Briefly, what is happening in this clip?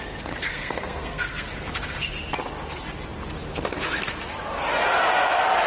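Tennis ball being struck by rackets and bouncing during a doubles point: a series of sharp pops.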